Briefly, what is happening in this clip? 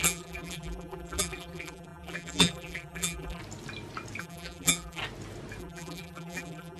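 Spoon pressing boiled mandarin pulp through a metal mesh sieve into a glass bowl: wet scraping and dripping with irregular clicks as the sieve knocks against the glass.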